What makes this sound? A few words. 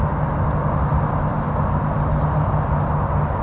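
engine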